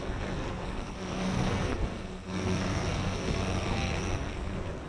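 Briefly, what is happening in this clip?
Electric motor and propeller of an E-flite Apprentice RC trainer plane running in flight, heard through a keychain camera on the airframe, under heavy wind rush on the microphone. The motor's tone shifts several times as the throttle changes.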